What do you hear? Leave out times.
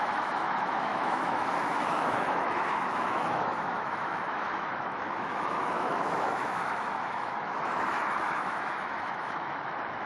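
Traffic on a multi-lane motorway.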